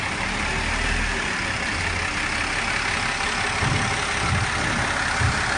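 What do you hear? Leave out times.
Tenryū Hamanako Railway TH2100-series diesel railcar idling steadily on a turntable while it is turned.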